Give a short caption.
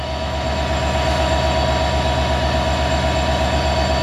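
Stationary CFR locomotive 64-0974-7 running steadily at the head of its train.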